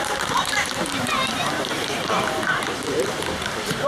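Players and spectators at an outdoor youth football match shouting and calling over one another during a goalmouth scramble, with scattered short, sharp clicks.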